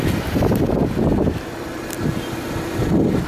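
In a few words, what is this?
truck engine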